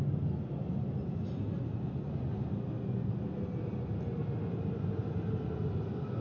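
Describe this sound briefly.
Steady low rumble of a tram approaching through the tunnel into an underground station.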